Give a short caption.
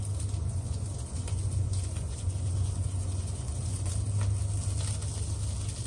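Garlic cloves frying in oil in a nonstick pan over a steady low hum, with a few spatula scrapes and taps.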